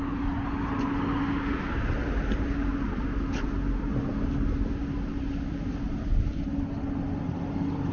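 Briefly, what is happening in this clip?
Motor vehicle engine noise: a steady engine hum.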